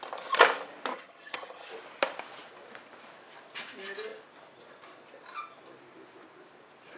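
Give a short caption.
Scattered clicks and knocks of metal studio lighting gear being handled and fitted, plausibly barn doors going onto the light.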